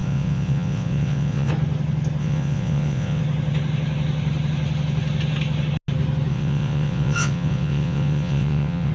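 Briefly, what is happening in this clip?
A river ferry's engine running steadily, a low even drone.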